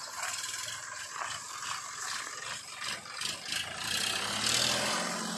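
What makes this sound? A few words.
diesel engine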